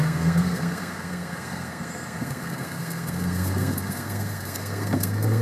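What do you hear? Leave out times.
2010 Ford Mustang's 4.0-litre V6 through a Gibson aftermarket exhaust, accelerating from a stop as heard inside the cabin.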